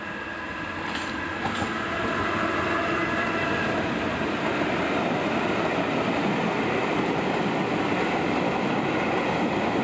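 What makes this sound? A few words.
train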